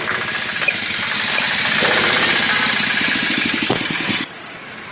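A motor vehicle's engine running close by on a street, growing louder over the first few seconds with a fast pulsing beat. A single sharp knock comes near the four-second mark, and soon after the sound drops suddenly to quieter street noise.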